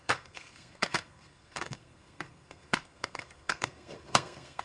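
Clear plastic blister pack on a cardboard backing card crinkling and clicking as fingers press and handle it: a dozen or so sharp, irregular crackles.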